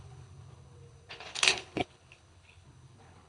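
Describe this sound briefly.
Small hard-plastic toy kitchen pieces being picked up and set down on a table: a few separate plastic knocks.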